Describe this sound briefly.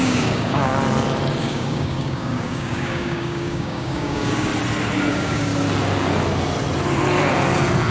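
Formula One car engines running, their pitch rising and falling as they rev, in a steady, loud mix.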